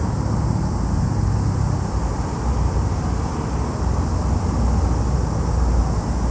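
Steady outdoor background noise: a low, fluctuating rumble under an even hiss, with no distinct events, like distant road traffic.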